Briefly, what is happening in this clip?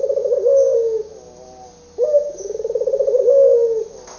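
A caged ringneck dove (Indonesian 'puter') cooing over and over.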